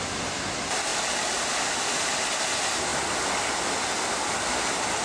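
Fountain water splashing steadily: a tall vertical jet falling back into its stone basin, heard as a continuous rushing hiss.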